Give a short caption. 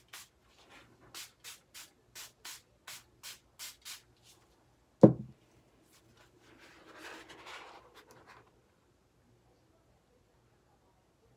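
Paper towels rustling and rubbing.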